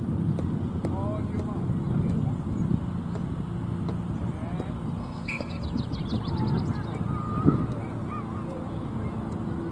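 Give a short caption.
Open-air ambience with a low steady hum and faint distant voices or calls.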